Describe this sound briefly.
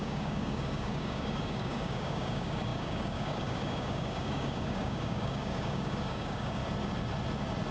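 Helicopter cabin noise in steady flight: a constant low engine and rotor drone with a faint high-pitched whine above it.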